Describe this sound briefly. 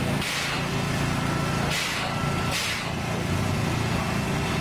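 A narrow-gauge steam locomotive standing at rest.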